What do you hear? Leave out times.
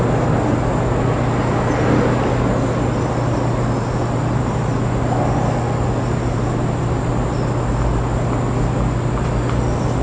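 Steady background hum of an open tennis court.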